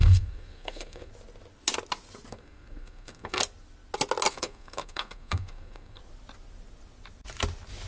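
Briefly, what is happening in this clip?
Plastic clicks and taps of a Lenovo laptop keyboard being handled, laid into the palm rest and pressed down key by key to snap it into place.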